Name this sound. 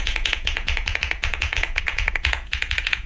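mechanical keyboard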